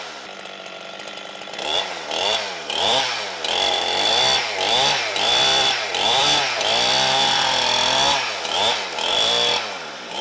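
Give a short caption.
Two-stroke chainsaw cutting through a stack of wooden boards.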